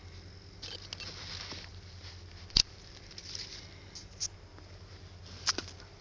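Rustling and crackling of dry leaf litter close to the microphone as the ground around a plant is disturbed, with one sharp click about three seconds in and a fainter one near the end.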